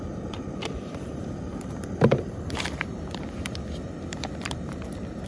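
Steady low hiss of a Jetboil canister stove burning under a skillet of beaten egg, with one dull knock about two and a half seconds in and a few light clicks after it.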